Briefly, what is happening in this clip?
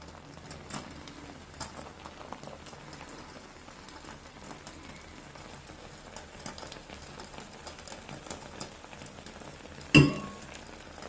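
Beaten eggs frying in a metal pan with a faint, steady sizzle.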